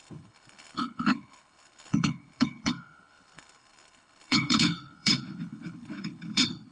Old tea cups and spoon
Old tea cups